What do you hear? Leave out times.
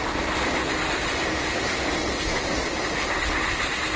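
High-velocity dog dryer (a 'blaster') blowing air with a loud, steady hiss that changes a little in tone now and then.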